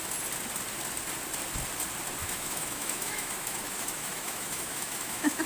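Steady rain falling, an even hiss throughout. A brief voice, likely one of the children playing in the floodwater, is heard near the end.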